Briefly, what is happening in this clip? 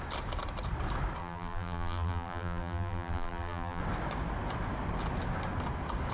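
Bicycle ridden at speed along a sidewalk.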